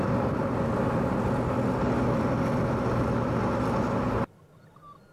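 Volvo FH16 road train driving at speed, heard from a camera mounted on its side: a steady engine drone under loud road and wind rush. It cuts off abruptly about four and a half seconds in, leaving a much quieter background.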